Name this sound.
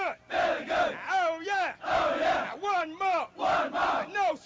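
chanting group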